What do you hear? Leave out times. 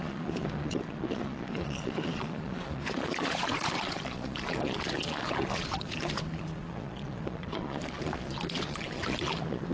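Handling noise aboard a sit-on-top fishing kayak, with water lapping on the hull and wind: scattered knocks and rustles.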